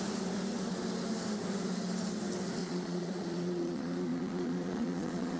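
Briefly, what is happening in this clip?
Race car engines running at the circuit.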